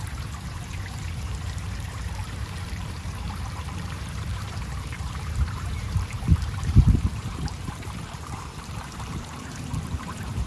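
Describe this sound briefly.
Small pond fountain splashing steadily, its spray falling back onto the pond surface. Two brief low rumbles come late on.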